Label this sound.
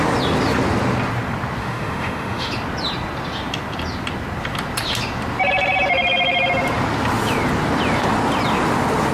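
rollator walker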